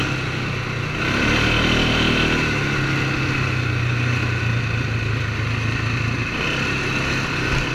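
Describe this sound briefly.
Polaris ATV engine running steadily under way on a dirt track.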